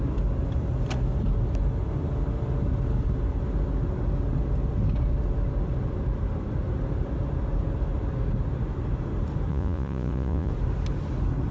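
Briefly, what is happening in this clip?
Steady engine and road rumble inside a Toyota compact sedan's cabin while driving.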